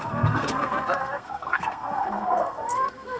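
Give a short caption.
Backyard chickens, hens and roosters, clucking in bouts while they feed, with scattered sharp ticks between the calls.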